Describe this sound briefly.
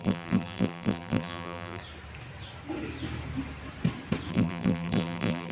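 Glass jar of freshly poured rosella jelly knocked repeatedly against a cloth-covered table, to bring trapped air bubbles up and out of the jelly.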